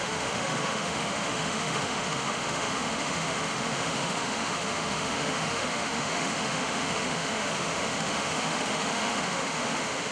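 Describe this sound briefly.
Helicopter engine and rotor noise heard from inside the cabin in flight: a steady, even drone with a constant low hum.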